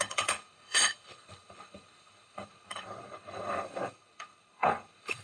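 Metal spoon clinking and scraping against a ceramic bowl while stirring a thick coconut paste: a few sharp clinks, a louder one about half a second in and another about four and a half seconds in, with softer scraping between.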